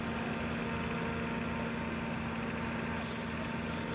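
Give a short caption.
A fire truck's diesel engine running steadily, with an even low rhythm.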